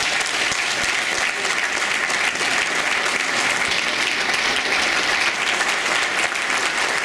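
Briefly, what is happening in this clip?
Audience applauding.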